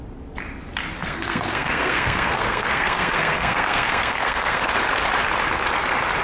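A large wind band's final chord cuts off. After about a second of quiet, audience applause breaks out and settles into steady clapping.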